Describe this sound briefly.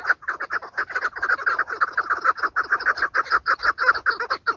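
Chukar partridges calling.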